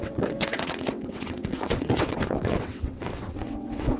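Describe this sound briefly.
Cardboard shipping box being torn open: packing tape ripping and stiff corrugated flaps scraping and crinkling as they are pulled back, in a string of irregular scrapes and crackles.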